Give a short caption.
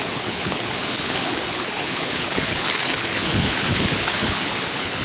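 Heavy hurricane rain pouring steadily.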